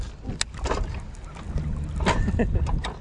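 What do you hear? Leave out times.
Wind rumbling on the microphone aboard a fishing boat, with a few sharp clicks and knocks of gear.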